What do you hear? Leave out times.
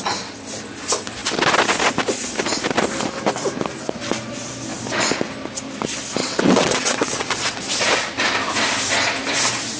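Rubber grout float scraping and rubbing across porcelain floor tiles in uneven strokes, with scattered clicks and knocks.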